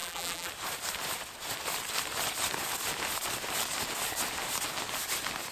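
Steady crackling and rustling of an inflatable sleeping pad's fabric as it is rolled up tightly to squeeze the air out.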